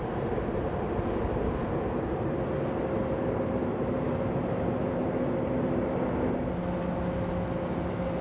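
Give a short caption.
Ro-ro passenger ferry manoeuvring to berth: its engines run with a steady hum over the rush of water churned up by its propellers.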